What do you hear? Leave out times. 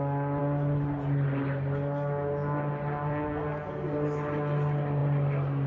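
Propeller engine of an aerobatic biplane running during a smoke-trailing display.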